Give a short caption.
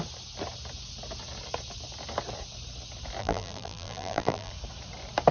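Packaging being worked open by hand: irregular sharp clicks, crackles and a few louder snaps as it is pried and pulled, over a steady hiss.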